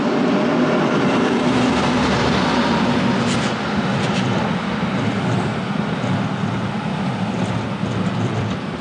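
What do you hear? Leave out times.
Red Rhaetian Railway passenger train passing on the track.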